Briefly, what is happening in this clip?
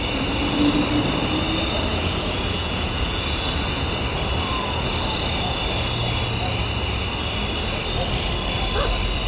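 A dense, steady night chorus of crickets and other insects trilling, with one high, short chirp repeated at an even pace above it. Beneath it runs a low rumble of distant traffic, with a few faint rising and falling tones in the distance.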